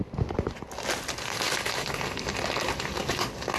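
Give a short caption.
Plastic bag of sand crinkling and rustling as it is picked up and handled.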